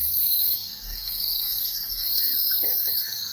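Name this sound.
insects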